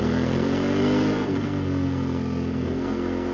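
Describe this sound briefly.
Honda Africa Twin's parallel-twin engine pulling under way, heard close up. Its pitch climbs and drops back several times as the rider accelerates, changes gear and eases off.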